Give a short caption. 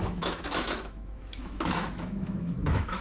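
Kitchen utensils and dishes being handled while food is prepared.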